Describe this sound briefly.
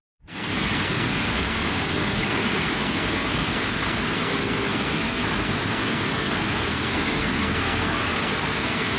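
Vertical CNC machining center running: a steady, even hiss and hum from the machine.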